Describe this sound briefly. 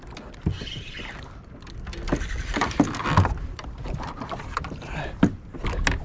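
Water slapping against the hull of a small boat, with scattered knocks and clatter of fishing gear being handled in the boat.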